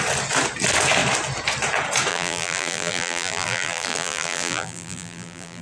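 Rustling and crinkling handling noise with several sharper crackles, stopping about four and a half seconds in.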